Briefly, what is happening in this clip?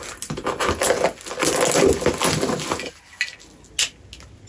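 A cardboard box being opened by hand.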